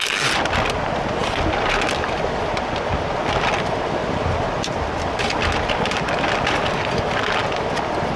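Camp-cooking handling noises: a short loud rustle just after the start, a few softer rustles and one sharp click, over a steady faint hiss.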